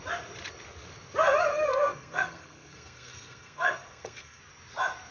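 A dog barking a few times at a distance, with one longer wavering yelp about a second in. A faint steady high-pitched tone runs underneath.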